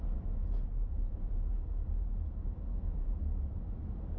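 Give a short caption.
A car driving along a town road, heard from inside the cabin: a steady low rumble of engine and tyres on the road surface.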